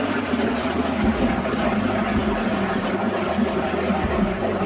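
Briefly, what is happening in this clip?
Power ice auger running steadily as it bores through lake ice.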